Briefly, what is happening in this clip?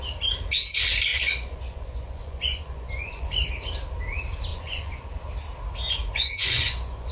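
Small songbirds chirping and calling: a steady run of short high chirps.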